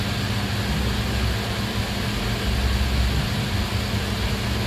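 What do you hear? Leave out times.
A motor running steadily: a constant hum over a low rumble that rises and falls.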